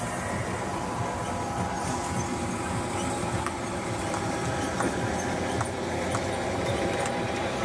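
Steam traction engine running as it drives slowly, a steady mechanical clatter with a few faint clicks.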